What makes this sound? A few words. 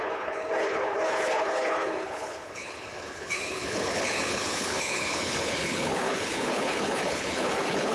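passenger train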